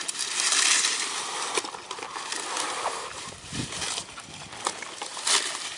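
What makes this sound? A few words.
water splashing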